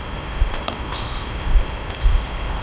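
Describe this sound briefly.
Computer mouse clicks.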